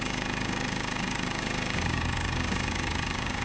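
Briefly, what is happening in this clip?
Small motor-driven miniature machine running with a fast, steady rattle.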